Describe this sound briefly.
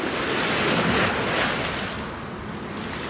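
Wind buffeting the microphone over the wash of choppy sea water, with several short louder gusts.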